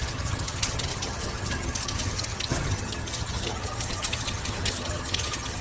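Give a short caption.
Rain falling: a steady hiss dotted with many small drop ticks.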